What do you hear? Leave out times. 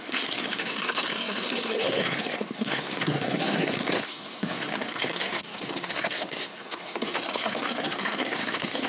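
A damp cleaning wipe rubbed back and forth over a perforated leather car seat: a continuous scrubbing hiss with scattered small clicks.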